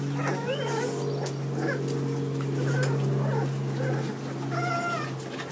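Very young puppies whimpering and squeaking: several short, high calls, with a clearer one about four and a half seconds in, over a steady low hum.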